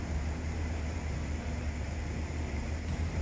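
Boat's engine running with a steady low rumble, with an even hiss over it.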